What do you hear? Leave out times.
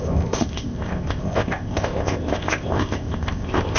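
Close-miked chewing of khichuri and chicken curry eaten by hand, with many sharp clicks throughout.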